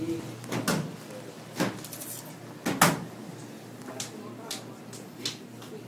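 Classroom background: faint chatter with scattered knocks and clacks of things being set down and handled, the loudest about three seconds in.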